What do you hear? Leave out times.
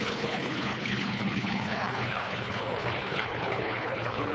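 Grumman F7F Tigercat's twin Pratt & Whitney R-2800 radial engines and propellers running hard as it climbs away just after take-off: a loud, steady drone.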